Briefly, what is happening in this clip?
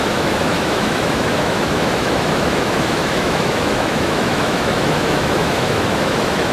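Whitewater rapids of a canoe slalom course rushing steadily, a continuous even roar of churning water.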